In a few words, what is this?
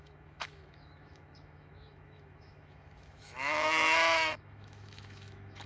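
cow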